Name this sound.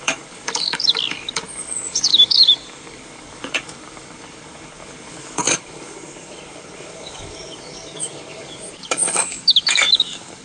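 bird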